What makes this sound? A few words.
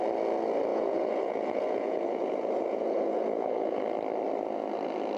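motorcycle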